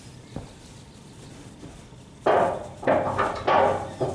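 Hard wooden pieces knocking and clattering together as they are handled: a burst of several sharp knocks lasting about two seconds, starting a little past halfway, after a single faint click.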